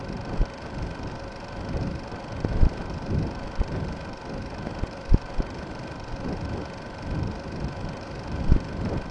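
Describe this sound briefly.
Old-film countdown leader effect: a steady film hiss with a faint hum, broken by irregular crackles and pops.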